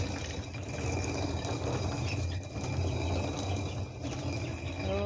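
Hand-turned stone quern grinding grain: a steady low rumble of the upper millstone grinding over the lower one, swelling and easing as it turns. A short call with a wavering pitch is heard near the end.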